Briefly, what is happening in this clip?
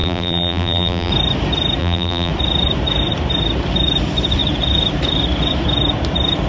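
Crickets chirping in a high, rapidly pulsing trill, over a steady low background rumble.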